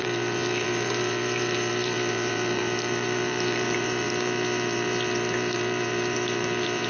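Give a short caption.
Lelit Elizabeth PL92T espresso machine's upgraded ceramic pump humming steadily during the extraction, with espresso trickling into a glass.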